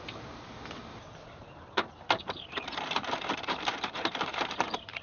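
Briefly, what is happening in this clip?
Hands working on a Vespa LX scooter's plastic legshield panels and trim: a few light clicks over a steady hiss.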